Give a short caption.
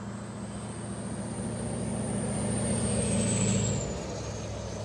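2008 Chevy Kodiak 4500's 6.6 Duramax V8 turbo-diesel driving past.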